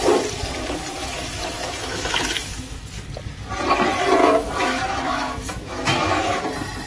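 Water poured into browned semolina and hot ghee in a large aluminium pot, faintly bubbling and hissing as a perforated ladle stirs it: the stage where water goes in to turn the roasted semolina into halwa.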